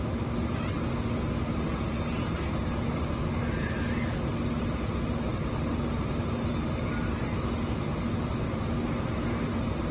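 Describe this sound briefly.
Steady cabin noise of an Airbus A320-216 climbing after takeoff, heard from a window seat over the wing: the even drone of its CFM56 turbofan engines and rushing airflow, with a steady low hum running through it.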